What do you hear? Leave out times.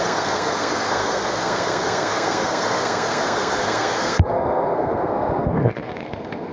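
Torrential rain pouring down in a steady, dense hiss.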